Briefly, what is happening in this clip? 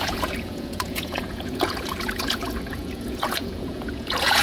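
Hands digging and scooping through wet mud in shallow water.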